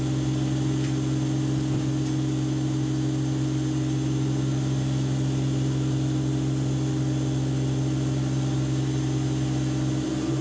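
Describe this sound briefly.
Greenworks 2000 psi electric pressure washer running steadily, its motor holding a constant hum under the hiss of water spraying from the surface cleaner down onto a plastic growing tray.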